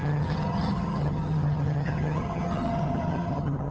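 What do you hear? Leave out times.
Electric RC monster truck recorded from a camera mounted on the truck: motor whine rising and falling with the throttle over a heavy, steady rumble.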